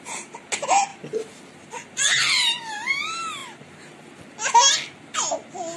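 Baby laughing in short bursts, with a longer high squeal about two seconds in whose pitch dips and rises.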